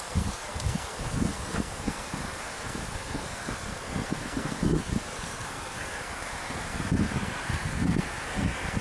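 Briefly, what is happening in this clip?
Wind buffeting the microphone in irregular gusts.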